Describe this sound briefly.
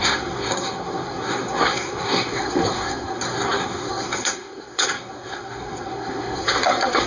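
Irregular clanks, knocks and rattles of a metal trommel frame with roller wheels being handled and lifted on a steel mesh wagon.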